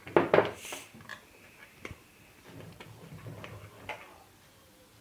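Metal spoon clinking and scraping against a glass mixing bowl as flour is spooned into runny batter and stirred. A few loud knocks come close together a little under half a second in, then scattered light taps.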